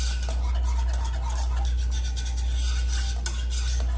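Wire whisk stirring heavy-cream sauce in a pot, its wires scraping and ticking irregularly against the pan, over a steady low hum.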